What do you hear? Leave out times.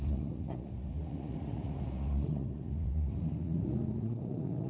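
Nissan 240SX engine pulling away and accelerating.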